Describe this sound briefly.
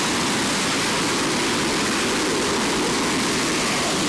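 AV-8B Harrier II hovering, its Pegasus vectored-thrust turbofan giving a loud, steady rushing jet noise with no distinct tones.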